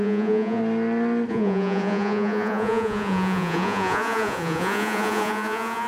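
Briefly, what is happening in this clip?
Rally car engine at hard throttle.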